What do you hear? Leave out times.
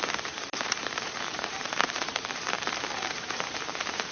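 Steady rain, with many separate drops ticking close by.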